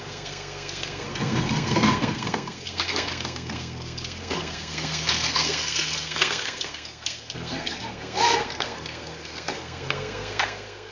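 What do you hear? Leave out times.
A hydraulic excavator's diesel engine running steadily, its pitch shifting as the hydraulics take load. Over it, concrete rubble cracks, crunches and falls in scattered clatters.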